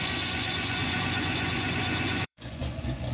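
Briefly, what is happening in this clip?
A pickup truck's carbureted V8 engine running, started after sitting unused for about a year.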